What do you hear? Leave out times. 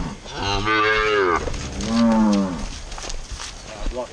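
Cows and calves mooing in a yard: about five long calls in turn, some deep and some higher.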